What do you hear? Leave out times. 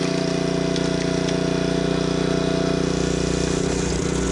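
Small gasoline engine on a hydraulic log splitter running steadily, with a higher tone coming and going several times as the splitter works the wood.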